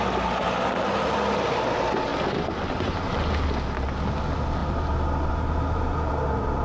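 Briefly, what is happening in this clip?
Mercedes Sprinter 4x4 van crawling slowly over rocks. The engine note rises and falls, and there are occasional knocks.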